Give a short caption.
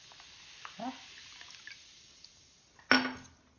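Tonic water poured from a glass bottle into a martini glass over ice, fizzing and trickling with many small pops.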